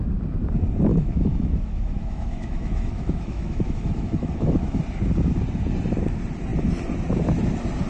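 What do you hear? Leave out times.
WDM3A Alco diesel locomotive approaching and passing with its passenger train.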